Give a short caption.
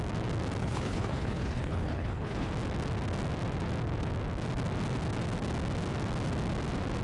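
Cessna 208 Caravan's PT6A turboprop engine running steadily at taxi power, with heavy wind buffeting the microphone.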